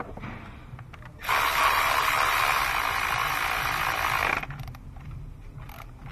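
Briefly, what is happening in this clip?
Cordless electric ratchet with a spark plug socket running spark plugs down into the cylinder head.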